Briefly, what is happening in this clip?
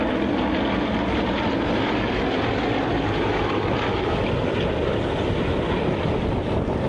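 Steady aircraft engine noise at a flying display, mixed with wind buffeting the microphone.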